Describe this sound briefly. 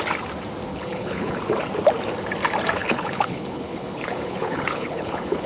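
Canoe paddle strokes in calm lake water: the blade dipping and pulling, with small irregular splashes and drips as the canoe glides.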